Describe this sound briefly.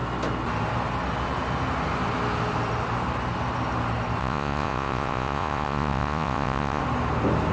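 Truck-mounted crane's engine running steadily.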